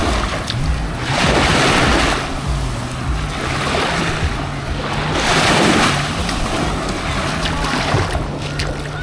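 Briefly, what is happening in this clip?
Small waves lapping and washing up onto a sandy shore, with a few louder surges as bigger washes break. A low steady hum runs underneath.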